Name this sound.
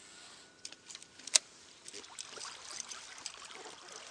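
water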